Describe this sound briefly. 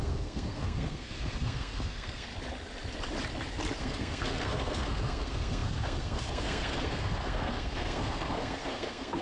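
Wind buffeting the microphone of a camera on a moving mountain bike, a loud, steady rumble with hiss over it and a few brief knocks as the bike runs over rough trail.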